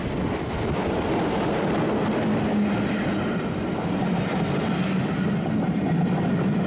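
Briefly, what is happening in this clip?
British Railways Class 33 'Crompton' diesel locomotive 33012 with its Sulzer eight-cylinder engine, passing close by with its train: a steady engine note along with wheels clattering over the rail joints.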